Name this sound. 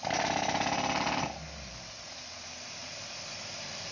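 jackhammer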